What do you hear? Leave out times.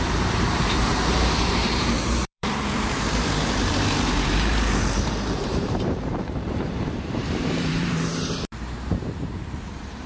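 City buses' engines running as they approach and pull away in street traffic, with road noise around them. The sound breaks off abruptly several times where one clip ends and the next begins.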